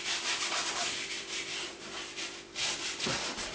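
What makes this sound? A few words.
paintbrush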